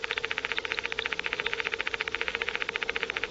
Utena, Lithuania, underwater machanica
hydrophone recording in the swamp. have no idea about the source of the sound. and even there you can hear the sound of traffic:)